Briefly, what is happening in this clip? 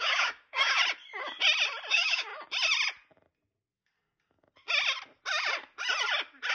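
Monk parakeets calling in a nest box.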